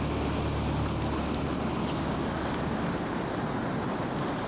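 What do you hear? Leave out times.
Steady rushing of river current, with wind buffeting the microphone.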